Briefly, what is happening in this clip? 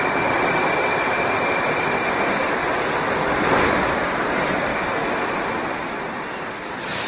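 Moscow Metro 81-765/766/767 "Moskva" train running through the tunnel: a steady, loud rumble of wheels on rail.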